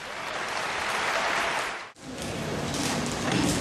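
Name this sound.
audience applause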